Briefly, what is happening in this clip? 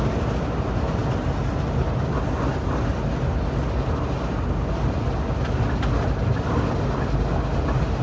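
Steady low rumble of a rear-engined Scania K360iB coach cruising at highway speed, heard from the front of the cabin, its engine drone mixed with tyre and road noise.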